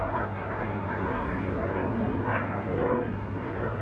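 Four Rolls-Royce AE 2100 turboprop engines of a Lockheed C-130J Super Hercules running steadily, with a continuous low drone.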